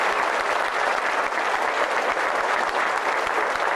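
Crowd applauding: many hands clapping in a steady, dense stream without a break.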